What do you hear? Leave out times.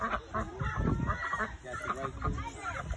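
Several people chattering, with no clear words.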